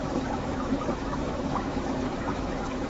burg/wupper: bach - the city, the country & me: frozen creek
the city, the country & me: february 8, 2012